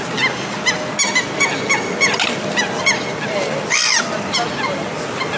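Waterfowl calling: a run of short honking calls, several a second, with a brief loud burst of noise about three and a half seconds in.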